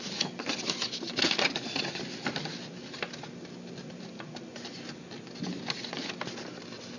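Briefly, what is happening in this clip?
Paper leaflet being handled, unfolded and folded: bursts of rustling and crinkling with quiet pauses between, and a few sharp snaps of the paper.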